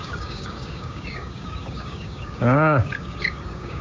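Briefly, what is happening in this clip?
A large flock of white chickens clucking and chattering steadily.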